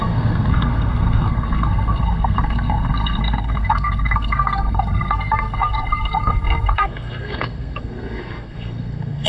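Water running and dripping as it is squeezed through a filter into a container, with small drips and a few steady ringing tones. It stops abruptly about six and a half seconds in, leaving only a few light clicks of handling.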